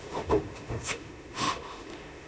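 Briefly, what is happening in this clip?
Knife slicing a raw potato into strips on a wooden cutting board.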